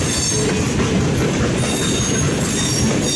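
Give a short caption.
Wooden passenger coaches behind a 4-4-0 steam locomotive rolling past.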